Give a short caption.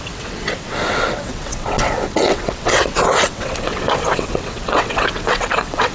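Close-up chewing and crunching of a mouthful of rice mixed with seasoned cucumber, the crisp cucumber slices crunching between the teeth in many quick, irregular bites and chews.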